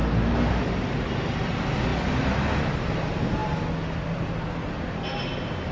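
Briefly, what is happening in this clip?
Busy city street ambience.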